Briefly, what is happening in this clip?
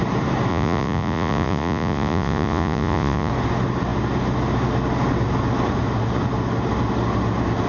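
Ag-Cat agricultural biplane's engine running steadily at a constant, loud drone, with no change in speed.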